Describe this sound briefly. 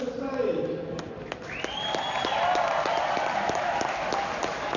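Crowd applauding and cheering in a large hall.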